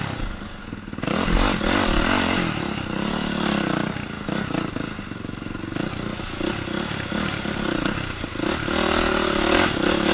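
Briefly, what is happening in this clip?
Honda CRF dirt bike engine revving up and down as it is ridden, with clatter and scraping from the bike over rough ground.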